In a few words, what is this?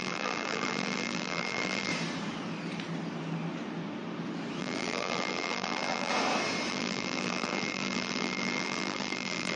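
machine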